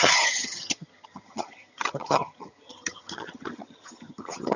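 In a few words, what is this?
cardboard box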